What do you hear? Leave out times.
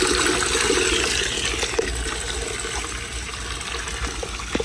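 Water running and trickling down through a steel storm-drain grate as the leaves clogging it are cleared.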